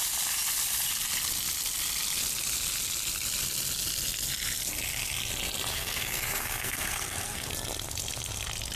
Sound effects > Objects / House appliances
Outdoor hose on high pressure then slowly turn off.
hose, pressue, off